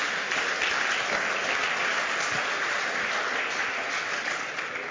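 Audience applauding: many hands clapping in a dense, steady wash that dies away near the end.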